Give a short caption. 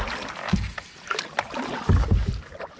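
Canoe paddling with a wooden paddle: irregular splashes of the blade in the water and several dull knocks against the folding canoe's hull.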